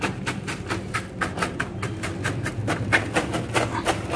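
Pond gravel clicking and scraping under a hand pressing it flat in shallow water, a rapid irregular run of small stone-on-stone clicks with some water sloshing.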